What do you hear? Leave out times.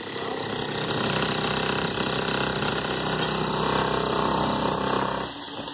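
Corded electric demolition hammers chiselling into a reinforced concrete slab.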